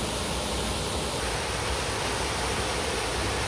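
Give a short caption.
Steady rush of running and falling water from the canyon stream and Ilıca Waterfall.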